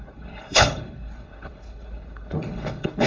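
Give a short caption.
Metal hand tools and parts handled on a workbench: scattered knocks and clicks.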